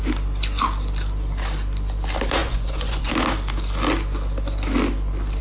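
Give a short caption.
A block of frosty white ice being bitten and chewed.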